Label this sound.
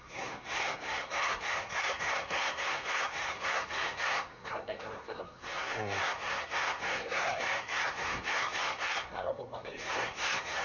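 hand saw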